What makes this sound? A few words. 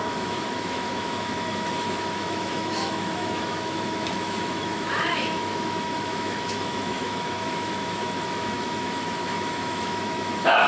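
fan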